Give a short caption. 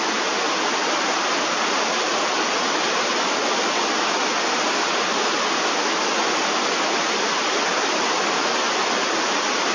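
Mountain creek water rushing steadily.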